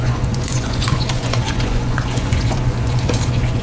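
People biting and chewing hot-sauced chicken wings: faint, scattered wet mouth clicks.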